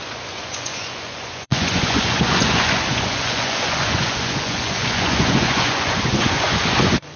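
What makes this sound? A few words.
bird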